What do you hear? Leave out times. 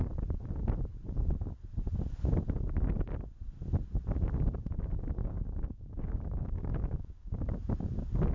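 Wind buffeting the microphone in loud, irregular low rumbling gusts that drown out everything else.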